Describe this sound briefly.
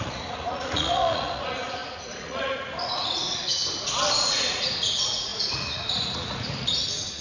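Basketball dribbled on a hardwood gym court during play, with voices and other court sounds echoing in the large hall.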